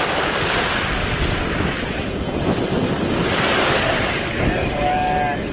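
Wind buffeting the microphone over a steady wash of water, with a brief faint pitched tone near the end.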